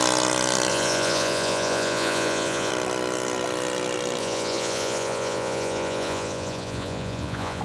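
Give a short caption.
Engine and propeller of a radio-controlled model floatplane flying past.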